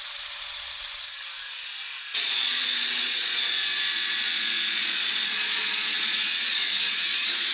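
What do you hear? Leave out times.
Corded angle grinder whining up to speed and cutting into the bars of an old metal crate, in several stretches with sudden jumps in loudness.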